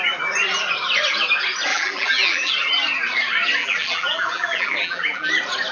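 White-rumped shama singing rapid, sharp phrases over a dense chorus of other caged songbirds, all calling over one another without a break.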